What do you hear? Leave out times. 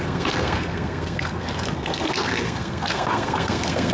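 Scattered clicks, crunches and scrapes of oyster shells and rocks being shifted by a gloved hand and underfoot in wet mud.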